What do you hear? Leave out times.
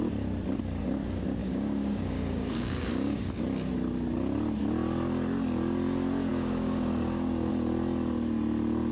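Off-road vehicle engine running under constantly changing throttle, its pitch rising and falling again and again as it rides the trail.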